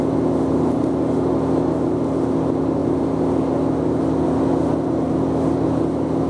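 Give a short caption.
TIG welder and arc buzzing steadily during a silicon bronze braze-weld from stainless steel onto brass, at about 80 to 100 amps.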